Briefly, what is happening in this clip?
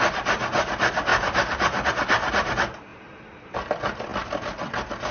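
Carrot being grated on the coarse side of a metal box grater standing on a wooden board.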